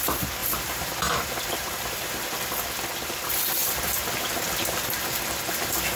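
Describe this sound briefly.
Steaks frying in oil and gravy bubbling in two skillets on the stove: a steady sizzle and simmer.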